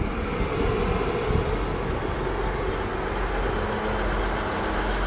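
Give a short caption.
Northern Class 158 diesel multiple unit running in alongside the platform, its engine and wheels rumbling.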